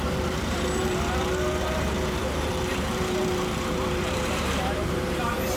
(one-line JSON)
{"title": "West 45th Street, W 46th St, New York, NY, United States - The Hum, Max Neuhaus’ Times Square Sound Installation", "date": "2019-08-28 01:42:00", "description": "Max Neuhaus’ Times Square sound installation.\nZoom h6", "latitude": "40.76", "longitude": "-73.99", "timezone": "America/New_York"}